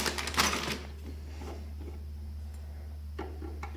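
Handling noises on a plastic NAS enclosure: a quick run of rustling and clicking in the first second, then a few light, separate clicks near the end as a thin metal pry tool is worked against the plastic case edge.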